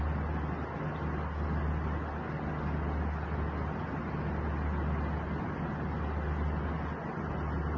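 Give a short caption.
Airliner cabin noise: a steady low drone with an even rushing hiss.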